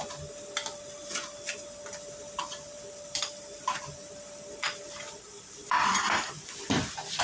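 Buttered bread slices being moved by hand from a wooden cutting board onto a ceramic plate: light clicks and taps, then several louder knocks near the end as the plate is set down on the wooden board. A faint steady whine underneath stops about five and a half seconds in.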